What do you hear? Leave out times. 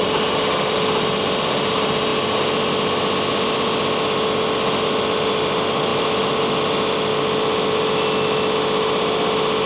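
Cabin noise of a BKM 321 trolleybus under way: the electric drive's steady hum with one held tone, over an even rush of road noise.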